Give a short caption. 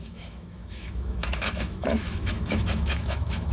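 Handling noise from hand work on a car's rear suspension: scattered clicks, knocks and scraping of metal and plastic parts.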